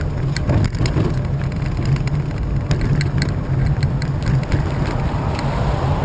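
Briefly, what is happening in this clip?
Steady rumble of wheels rolling over an asphalt path.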